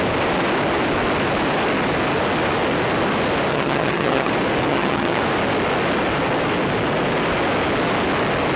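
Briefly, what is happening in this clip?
Motorized hang-glider trike in flight: its engine and propeller run steadily under a loud, even rush of wind.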